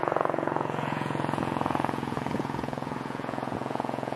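A steady engine drone with a fast, even pulsing.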